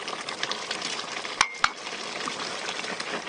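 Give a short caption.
A kitchen knife chopping spring onions on a wooden stump chopping block.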